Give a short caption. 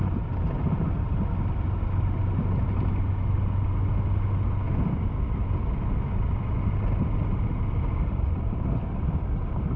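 Honda CG 150 Fan motorcycle's single-cylinder four-stroke engine running steadily as the bike is ridden along the road.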